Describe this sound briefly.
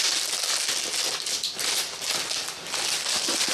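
Plastic packing wrap crinkling and crackling as parts are unwrapped.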